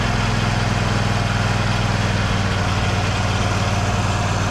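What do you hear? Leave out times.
John Deere LA140 riding mower's V-twin engine starting from cold.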